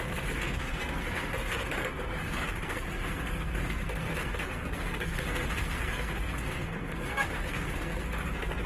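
Steady engine and road rumble heard from inside the cabin of a moving road vehicle.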